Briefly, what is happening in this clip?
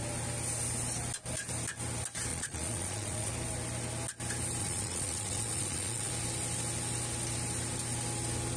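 Fried flat rice noodles (kuey teow) sizzling in a large carbon-steel wok over a steady low roar.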